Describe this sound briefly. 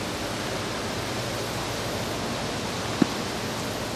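Steady outdoor hiss of wind and open-air ambience.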